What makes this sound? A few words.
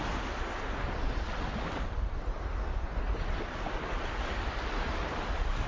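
sea waves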